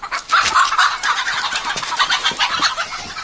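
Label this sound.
chicken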